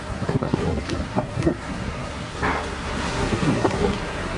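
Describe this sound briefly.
Wind buffeting the microphone: a steady low rumble with irregular gusting surges.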